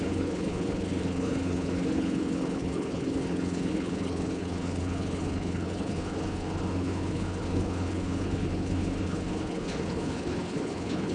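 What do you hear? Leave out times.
Jabiru 430's 2.2-litre, 80-horsepower four-cylinder engine and propeller opening up for takeoff.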